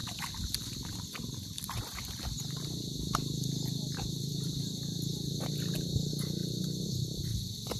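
Steady high-pitched chirring of insects, with scattered sharp clicks over a low steady rush.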